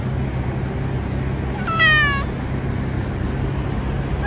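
Domestic cat meowing twice, short high-pitched meows that fall in pitch, about two seconds apart, the second near the end. A steady low hum runs underneath.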